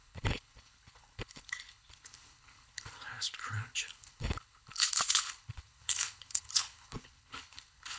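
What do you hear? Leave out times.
Close-miked biting and chewing of a hard fried corn taco shell: scattered crisp crunches and crackles with quieter mouth sounds between them.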